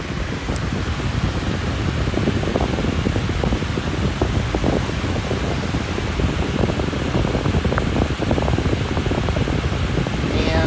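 Mainstays 20-inch box fan running on its high setting: a steady, loud rush of moving air, heaviest in a low rumble.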